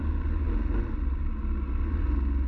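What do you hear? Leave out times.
BMW F 850 GS motorcycle's parallel-twin engine running at a steady road speed while riding, heard from the bike with a heavy low rumble underneath.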